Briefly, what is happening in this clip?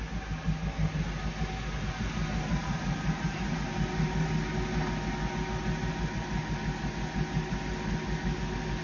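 PCM marine V8 inboard engine in a Nautique ski boat idling steadily, with a worn serpentine-belt tensioner pulley that the owner says is getting worse.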